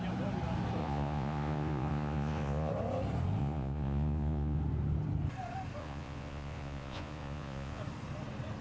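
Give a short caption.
Car engines running at low revs among the cars.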